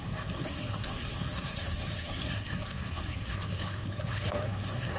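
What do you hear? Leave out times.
Small woodland creek trickling steadily.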